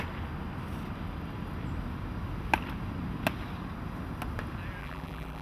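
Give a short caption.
Baseballs smacking into leather gloves during a game of catch.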